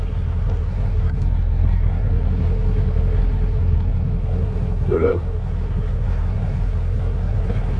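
Boat's engine running steadily at trolling speed, a low even hum, with one short rising-and-falling vocal sound about four and a half seconds in.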